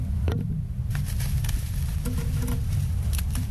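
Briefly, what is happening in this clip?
Scissors snipping and a black plastic bag crinkling as it is cut open, heard as scattered short clicks and rustles, over a loud, steady low rumble.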